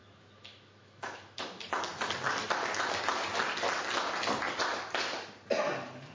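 A small audience clapping. The applause starts about a second in and dies away just before the end.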